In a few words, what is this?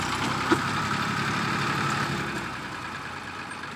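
tractor engine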